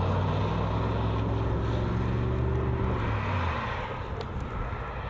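Low, steady drone of a vehicle engine on the highway that ends fairly abruptly about three and a half seconds in, leaving an even rushing noise of traffic and wind.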